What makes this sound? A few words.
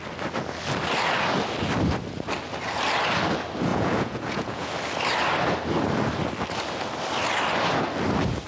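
rake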